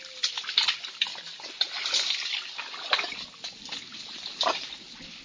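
Footsteps through wet mangrove mud and twig litter: irregular squelches and crackles.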